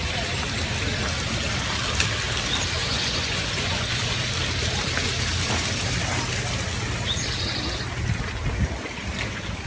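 Steady outdoor ambience: an even hiss over a low rumble, with faint distant voices.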